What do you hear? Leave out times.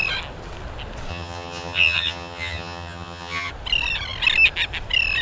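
A large mixed flock of resting shorebirds, mostly terns, calling continuously. Many short calls overlap in dense clusters, with brief thinner spells between them, over a steady low background noise.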